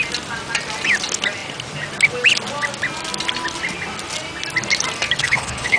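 Ducklings peeping in many short high calls, with sharp clicks and small splashes as they drink and dabble at a water dish; the loudest clicks come about two and a half seconds in.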